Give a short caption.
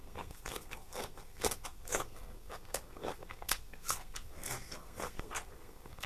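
A person chewing a mouthful of curry and rice eaten by hand, with a dense run of small wet mouth clicks and smacks.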